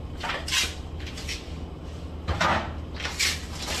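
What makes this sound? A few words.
kitchen clatter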